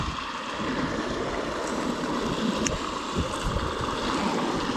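Steady rush of flowing river water, with one light click about three seconds in.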